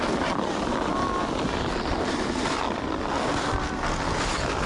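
Steady rushing noise of wind buffeting an action camera's microphone while gliding slowly over packed snow.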